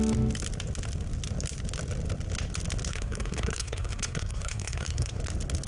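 Firewood burning in a campfire pit, crackling with many sharp, irregular snaps and pops over a low hiss.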